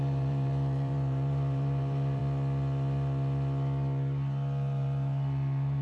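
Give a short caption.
Honda GX50 50cc air-cooled four-stroke outboard running steadily under way.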